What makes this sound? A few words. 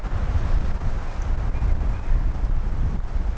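shotgun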